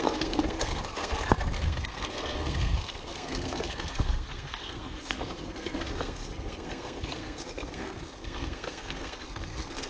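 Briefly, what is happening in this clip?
Orbea Alma mountain bike ridden over rocky trail: tyres on dirt and rock, with the bike clattering and knocking over the bumps.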